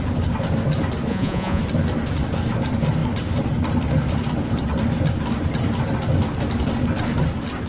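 Horizontal milling machine taking a cut in a clamped metal part: the cutter and belt-driven machinery make a loud, steady clatter of rapid ticks over a low running rumble. The sound dips briefly near the end.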